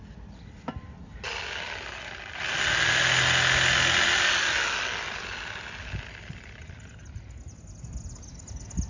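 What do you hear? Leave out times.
Scattered knocks and clicks.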